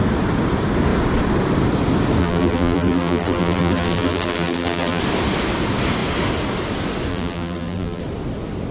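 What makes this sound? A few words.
ocean surf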